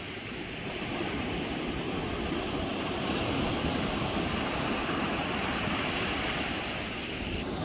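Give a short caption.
Ocean surf breaking on a sandy beach: a steady rush of waves and foam that swells and eases.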